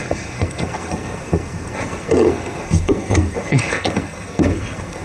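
Hands working wiring connectors loose at a car's fuel pump access opening: scattered plastic clicks, knocks and rustling, the sharpest clicks about three and a half and four and a half seconds in.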